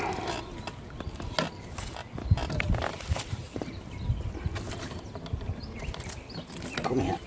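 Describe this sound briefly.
Scattered light clicks and knocks from a landing net and fishing tackle being handled while a hooked bream is landed.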